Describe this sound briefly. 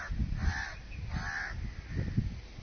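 A bird calling repeatedly in short, arched calls.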